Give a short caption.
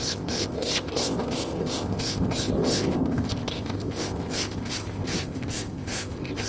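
Garden soil being watered.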